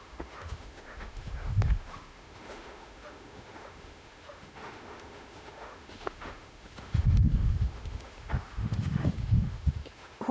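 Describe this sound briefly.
A saddled horse moving about on sand.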